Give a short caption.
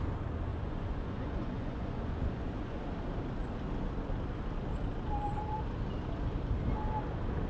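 Road traffic noise heard from a car driving through a city: a steady rumble of tyres and engines, with a few heavier low rumbles swelling up.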